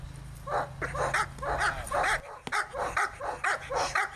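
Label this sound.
dog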